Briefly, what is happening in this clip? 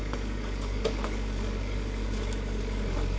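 Caterpillar 424B backhoe loader's diesel engine running steadily while the backhoe digs through brush, with a few short sharp cracks.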